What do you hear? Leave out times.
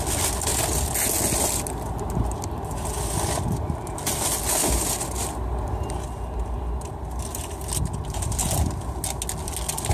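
Groceries being loaded into a car's trunk: tote bags rustling and bags and boxes being set down and shifted close by.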